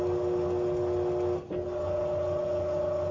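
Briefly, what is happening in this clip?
Electrolux LAC17 top-loading washing machine's drive motor running under load with a steady hum and a whine.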